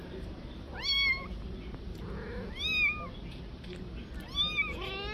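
A tabby kitten and its mother cat meowing: about five short, high-pitched meows roughly every one and a half seconds, and a longer, lower meow a little after four and a half seconds in.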